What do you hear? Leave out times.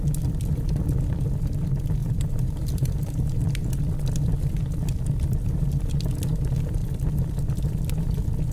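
Fire burning close by: a steady low rumble with scattered sharp crackles.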